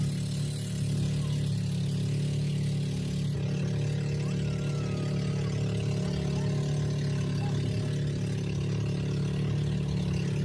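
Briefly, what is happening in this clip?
Engine of a motorized outrigger boat (bangka) running steadily while underway, an unbroken low hum with no change in speed.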